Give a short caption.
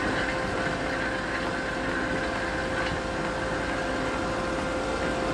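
Ropa Maus 5 beet cleaning loader at work: its engine runs steadily under load while beets tumble through the pickup and cleaning rollers.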